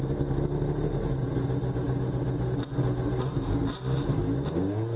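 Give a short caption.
Engine of an Elia Avrio ST 09 Evo sports-prototype race car, heard from the cockpit.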